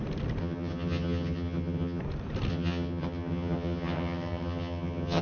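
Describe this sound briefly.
Bicycle rolling over a brick-paved cycle path: a steady rumble with frequent small knocks and rattles from the bumps, and wind on the microphone. Road traffic, including a lorry, passes alongside.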